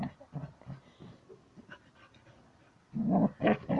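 Border collie making a few soft, low vocal noises at play with its ball, then a louder run of them near the end.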